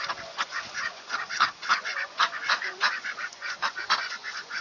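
A flock of American coots and domestic ducks calling at once: a dense chatter of many short, sharp calls overlapping without a break.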